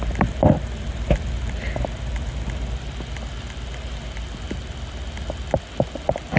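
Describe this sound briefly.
Knocks and bumps of a handheld phone being moved.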